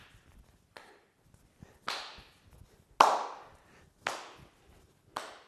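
Sharp hand claps, about one a second and about five in all, each dying away quickly, as the arms swing together in rhythm; one a little past the middle is the loudest.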